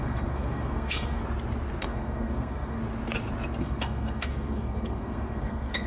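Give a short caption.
Steady low rumble of an idling fire engine, with a few sharp clicks scattered through it.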